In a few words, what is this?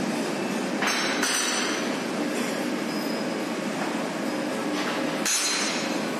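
machinery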